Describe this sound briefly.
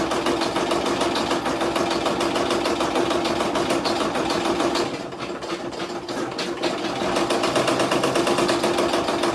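Home embroidery machine (a 770) stitching out a design at a steady running speed.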